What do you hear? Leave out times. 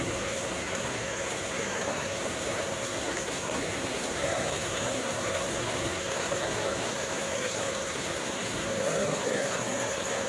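Heavy rain falling steadily onto a flooded paved street and the standing water on it.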